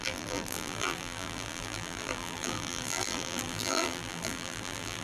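Steel spoon stirring thick pea-and-paneer gravy in a pressure cooker, scraping and knocking against the pot in scattered strokes, with the loudest clink about four seconds in.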